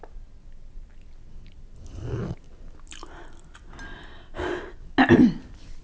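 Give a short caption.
Close-miked chewing of food, with small wet mouth clicks.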